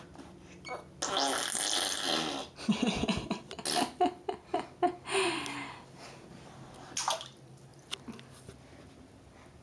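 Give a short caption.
Baby splashing water in a small inflatable vinyl duck tub.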